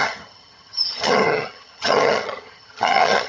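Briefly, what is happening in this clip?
Two dogs, a large yellow dog and a small puppy, play-fighting.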